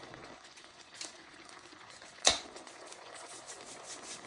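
Prawns, kidney and liver frying gently in a nonstick pan: a soft sizzle with scattered crackles. One sharp knock comes about two and a half seconds in, with a fainter tap about a second in.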